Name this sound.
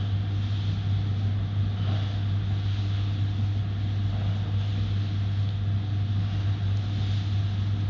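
hum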